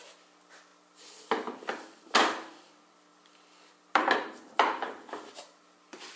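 Steel beam-trolley side plates with their wheels being taken out of a cardboard box and set down on a metal table top: about five heavy clunks with a short ring, amid cardboard handling noise.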